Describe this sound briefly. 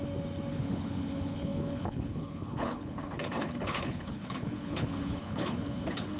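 Hidromek hydraulic excavator's diesel engine and hydraulics running steadily under load, with a steady whine over the engine hum. The bucket scrapes and knocks through stony soil.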